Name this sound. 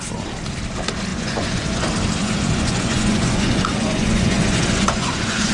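frying pan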